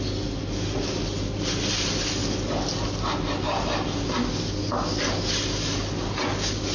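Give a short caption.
Chef's knife slicing raw beef into thin strips on a bamboo cutting board: irregular strokes of the blade knocking and scraping on the wood.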